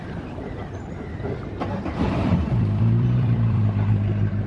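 An outboard boat motor is cranked and catches between two and three seconds in, then idles steadily with a low, even hum. A single sharp click comes near the end.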